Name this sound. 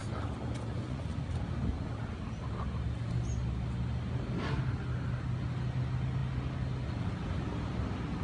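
dog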